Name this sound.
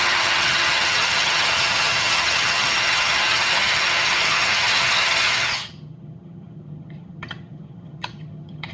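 power drill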